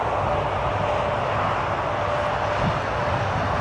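Timber freight train hauled by a Finnish Sr1 electric locomotive approaching very slowly in the distance: a steady low rumble with a faint steady hum over it.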